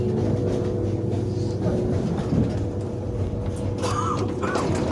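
Running noise inside a moving regional passenger train carriage: a steady hum of several fixed tones over a rumble, fading into a rougher rumble, with a brief louder burst of noise about four seconds in.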